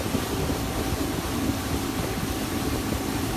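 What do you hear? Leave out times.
Motorboat running at speed: wind buffeting the microphone and water rushing past the hull.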